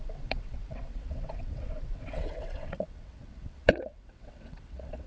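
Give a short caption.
Water gurgling and churning around a submerged camera as a hooked chain pickerel splashes near the surface, with a low rumble and scattered clicks.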